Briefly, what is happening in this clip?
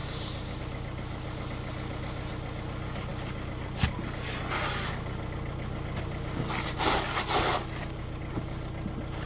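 All-terrain vehicle's engine running steadily, with several short hissing bursts and a few sharp knocks over it.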